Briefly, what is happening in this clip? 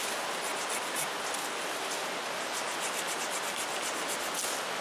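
A fast-flowing rocky river rushing steadily, with faint scratchy strokes of a small folding hand saw cutting through a green sapling's forked branch.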